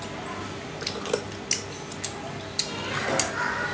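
Metal forks clicking and scraping against grilled scallop shells as the meat is picked out: a scatter of light, sharp clicks, the loudest a little past three seconds in, with soft chewing.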